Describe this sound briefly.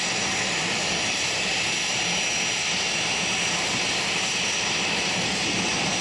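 Airbus A321 jet engines running at taxi power as the airliner rolls by: a steady rushing noise with a few held whining tones.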